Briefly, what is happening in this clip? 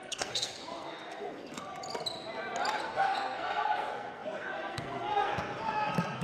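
Indoor basketball game in a gym hall: players' and spectators' voices echoing, with a ball bouncing on the hardwood.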